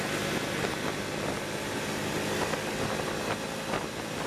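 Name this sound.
scooter engine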